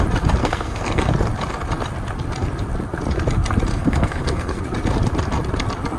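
Footsteps of someone walking, with scattered irregular clicks and taps over a steady low outdoor rumble.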